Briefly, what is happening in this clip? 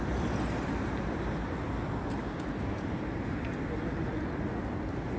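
Steady city street traffic noise from passing cars, an even wash of sound without breaks.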